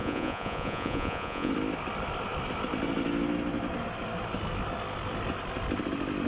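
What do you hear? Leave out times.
Off-road motorcycle engine revving up and down as it rides a trail, the pitch rising and dropping again and again with gear changes and throttle, over a steady rumble and hiss.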